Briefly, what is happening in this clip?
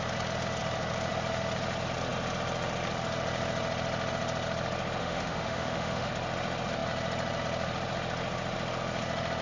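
TYM T233 compact tractor's diesel engine running steadily at a constant speed while its rear backhoe is being operated.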